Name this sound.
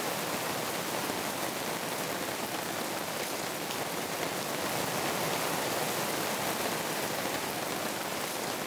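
rain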